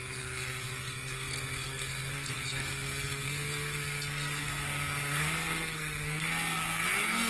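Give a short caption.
Snowmobile engine idling steadily.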